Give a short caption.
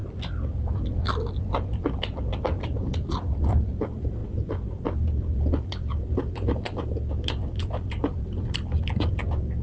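Close-miked chewing and biting of rohu fish curry and rice eaten by hand, with many small irregular mouth clicks and smacks throughout.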